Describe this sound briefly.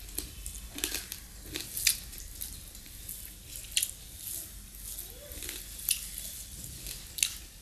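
Wet mouth sounds of eating rice and chicken curry by hand: chewing and lip-smacking heard as a string of sharp, irregular clicks, with soft squishing as fingers knead rice and curry together on a steel plate.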